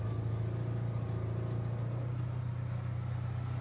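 Chevrolet Monza's four-cylinder engine idling steadily, running again after the distributor's broken pickup-coil connection was repaired.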